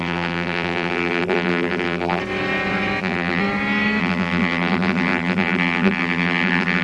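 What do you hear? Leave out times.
Radio-controlled model airplane engines running at high speed, with their pitch rising and falling slowly as the planes fly, and at times more than one engine heard together.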